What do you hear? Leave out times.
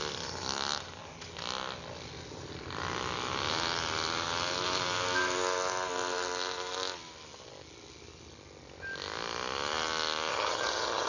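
Nitro RC motorbike's small glow engine, an O.S. .20 aero engine, buzzing as it laps the track. It revs up and down through the corners and straights, with several loud passes and quieter gaps between them. The pitch drops as it goes by.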